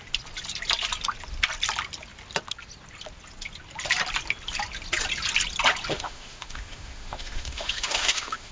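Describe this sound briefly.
Water trickling and splashing close by, in irregular small splashes and drips with no steady rhythm.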